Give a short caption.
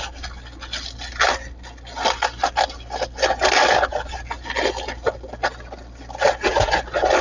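Close rustling and scraping handling noises in irregular strokes of varying length, with a few soft knocks.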